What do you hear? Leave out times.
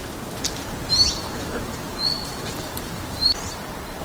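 Songbird calls.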